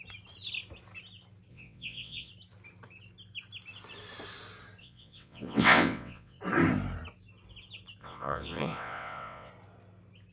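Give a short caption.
Young chicks peeping, with short high chirps scattered throughout.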